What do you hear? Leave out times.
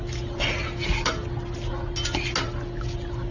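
Dog pawing the plastic pedal of a hose-fed dog water fountain: irregular sharp plastic clacks and rattles as the pedal is pressed, with water spurting, over a steady faint hum.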